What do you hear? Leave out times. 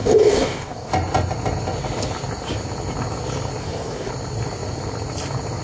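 A kitchen knife slicing chorizo on a plastic chopping board, with a few soft taps of the blade on the board.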